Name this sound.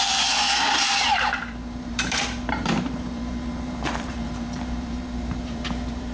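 circular saw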